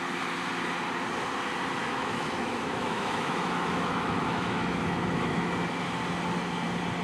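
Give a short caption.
New Holland CR9.90 combine harvester running under load while cutting wheat.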